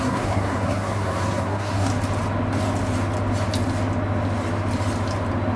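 Ground pork sizzling in sesame oil in a frying pan while wooden chopsticks stir and break it up, with short clicks and scrapes of the chopsticks on the pan. A steady low hum runs underneath.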